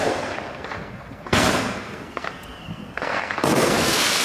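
Aerial fireworks bursting overhead: three loud bangs about a second and a half to two seconds apart, each trailing off in a long rumbling, crackling decay.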